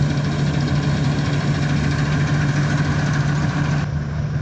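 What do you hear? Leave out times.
Fortschritt combine harvesters running at work, their diesel engines and threshing machinery giving a steady loud drone, mixed with an IFA W50 truck's engine running alongside while grain is unloaded.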